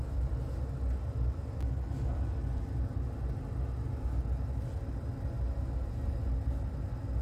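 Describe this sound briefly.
Commercial rotary bread oven and bakery machinery running: a loud, steady low rumble with a faint hum.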